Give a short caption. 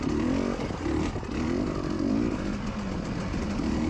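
Motorcycle engine running while riding, its note rising and falling with steady rushing noise underneath.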